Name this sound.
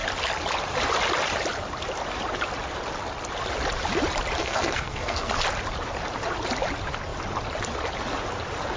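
water lapping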